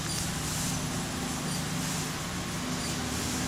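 A four-colour central-impression flexographic printing press running, printed BOPP film travelling over its rollers: steady machine noise with a low hum.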